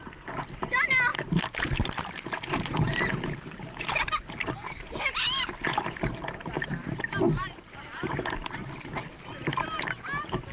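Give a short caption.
Sea water splashing and sloshing against a bodyboard and a waterproof camera riding at the water line.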